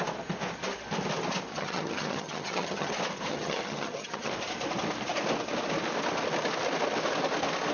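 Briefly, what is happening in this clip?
Komar auger shredder crunching and breaking up rigid plastic crates and panels: a dense, continuous crackling and cracking of plastic over the running machine.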